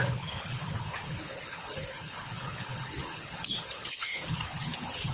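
Two sharp metallic clinks a little past the middle: metal parts or tools knocking together during work on a motorcycle engine opened on its clutch side.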